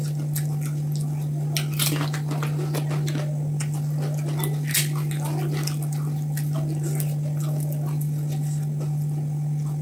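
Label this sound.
food crunching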